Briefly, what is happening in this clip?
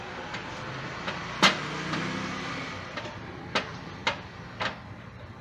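Hand tools clinking and knocking against the steel mounting plate and shaft assembly of a washing machine while the assembly is unbolted with a ratchet wrench and worked loose.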